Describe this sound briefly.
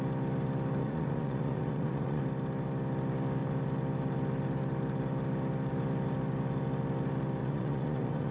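Hansa C16 wood chipper's engine running at a steady speed, with no wood being fed in.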